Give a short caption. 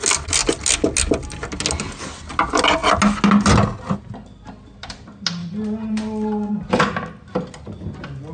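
A ratcheting box wrench clicking rapidly and unevenly as it turns a 13 mm master cylinder mounting bolt.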